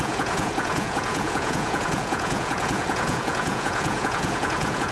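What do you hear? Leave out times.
Ruston horizontal stationary engine running steadily with a rapid, even mechanical clatter.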